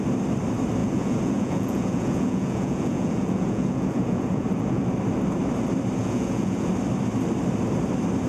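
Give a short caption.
Steady cabin noise inside a Boeing 747-8 Intercontinental on final approach: a low, even rumble of airflow and engines.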